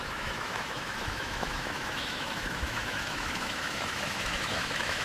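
Water flowing steadily, a soft continuous rushing with a few faint ticks.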